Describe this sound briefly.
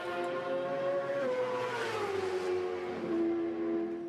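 Honda CBR1000RR superbike's inline-four engine running on its stand, held at steady revs and slowly raised and lowered several times. A few sharp clicks are heard over it.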